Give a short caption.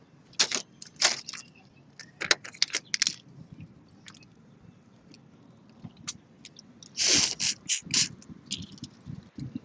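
Close-up eating sounds of boiled crawfish: shells cracking and snapping as they are twisted apart, and wet sucking slurps at the mouth. These come in short bursts.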